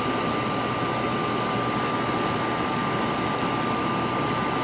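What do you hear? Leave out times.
Steady fan noise: an even hiss with a constant high whine running through it, and three faint light ticks.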